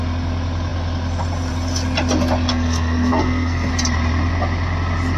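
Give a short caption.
Heavy diesel engine of the working machinery running steadily.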